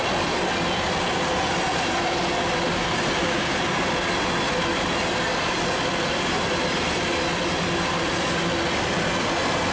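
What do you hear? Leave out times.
Empty iron ore cars of a freight train rolling steadily past, steel wheels rumbling and clattering on the rails, with thin steady ringing tones over the rumble.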